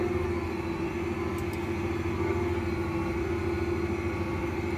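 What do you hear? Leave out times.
Versatile 365 tractor's Cummins diesel engine running steadily, heard from inside the cab as the tractor drives, with a thin steady whine above the engine note.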